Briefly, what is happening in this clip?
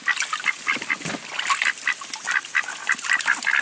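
A small flock of pet ducks (Pekins, Cayugas and Welsh Harlequins) quacking in rapid, overlapping chatter.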